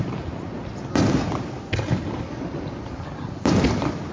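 Aerial firework shells bursting: a bang about a second in, a smaller one just after, and a loud one near the end. Each fades out over about half a second.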